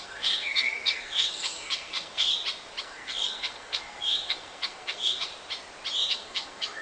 Lithuania, Utena, crossroads in the wood
windy day, some biking through local area
25 June 2011, 14:30